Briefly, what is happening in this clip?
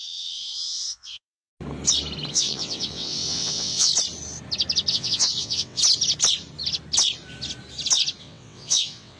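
Manyar weaver bird singing: runs of rapid, dry chattering and sharp high chips broken by short silent pauses.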